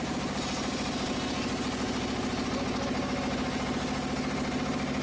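Sawmill engine running steadily with an even, fast pulse and no change in speed.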